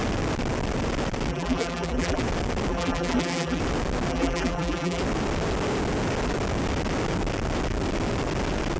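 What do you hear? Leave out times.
Motorcycle riding at speed: a steady rush of wind and road noise on the bike-mounted microphone, with the engine's note underneath, its pitch drifting slowly up and down.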